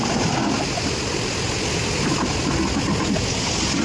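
Steady rush of a fast-flowing, swollen river, with faint voices of people in the background.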